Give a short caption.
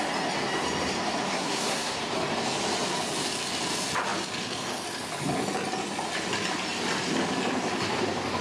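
Mine-train roller coaster cars running along a steel track: a loud, continuous rattle and rumble of wheels over rails.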